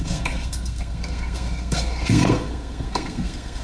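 Metal wire exercise-pen panel clinking and rattling as it is handled and moved, a series of light clicks with a louder clatter about two seconds in.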